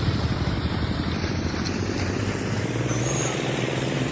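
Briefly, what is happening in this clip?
Small engine on concrete paving equipment running steadily with a rapid low pulse.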